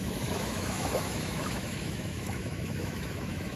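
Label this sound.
ocean waves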